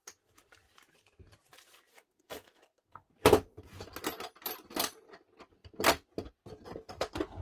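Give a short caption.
Handling noise from packing a corded drill into its metal carry case: the cord and parts clicking and knocking against the case, and a plastic bag crinkling. After a quiet pause, louder knocks and a cardboard box being handled follow.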